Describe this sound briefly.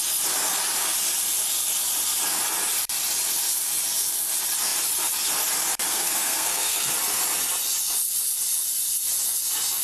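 Gas brazing torch flame hissing steadily while it heats a bicycle frame's bottom bracket joint for brazing with filler rod.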